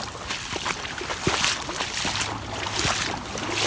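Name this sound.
wading footsteps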